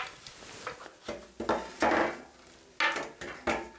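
Shelves being handled and set into a shelving unit: a series of knocks and clattering bumps, the loudest about halfway through and another sharp knock a second later.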